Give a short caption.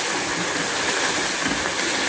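Chicken koftas in masala gravy sizzling steadily in a frying pan as they are stirred and fried down (bhuna).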